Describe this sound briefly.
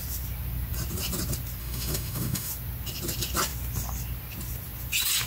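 Fountain pen nib scratching faintly across paper as it writes in short strokes.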